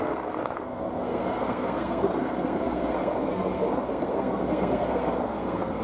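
Three military helicopters flying over in formation: the steady noise of their rotors and engines.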